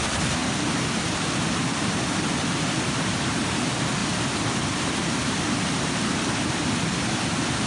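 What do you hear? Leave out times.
Steady rush of a small forest waterfall and stream pouring over rocks.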